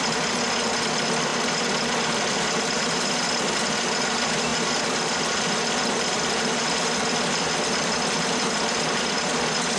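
12-inch Atlas/Craftsman lathe running steadily under power longitudinal feed while a round-nose tool cuts a taper on 3/4-inch aluminium bar. The motor and gear hum carries a steady high whine.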